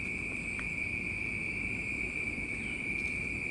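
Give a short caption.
Insects calling.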